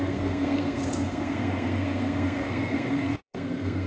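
Steady low hum of a running electric motor, cutting out for a moment about three and a half seconds in.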